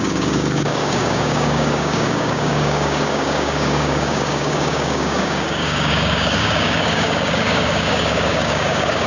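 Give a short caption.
Enstrom helicopter in flight: the steady drone of its engine and the throb of its rotor.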